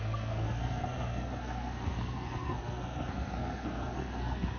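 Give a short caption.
Diesel engine of heavy earthmoving machinery running steadily, a low even rumble.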